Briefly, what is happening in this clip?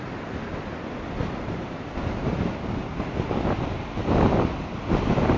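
Sea surf breaking and washing up a sandy beach, with wind rumbling on the microphone.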